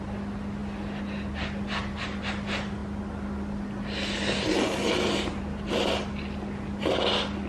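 Noodles being slurped from a bowl of thukpa noodle soup: one long slurp about three and a half seconds in, then two shorter slurps, after a few soft clicks.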